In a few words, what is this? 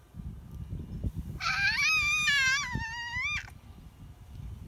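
toddler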